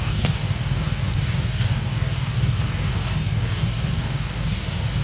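Steady low rumble, with a couple of faint short clicks in the first two seconds.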